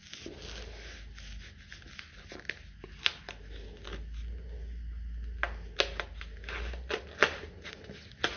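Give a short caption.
Foam tubing being cut and worked around the sharp cut edge of the opening.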